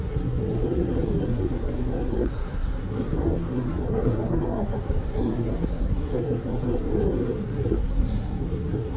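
Wind rushing and buffeting over the microphone of a camera mounted on a moving vehicle, over the low running noise of the vehicle on the road. A few faint, short, high bird chirps come through now and then, a couple of them a little after the middle.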